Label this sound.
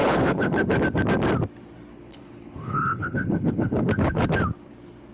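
whistle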